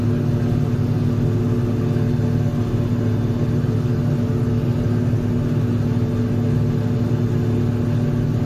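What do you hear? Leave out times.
John Deere 5830 self-propelled forage harvester running steadily while chopping corn for silage: a loud, even drone with several steady tones.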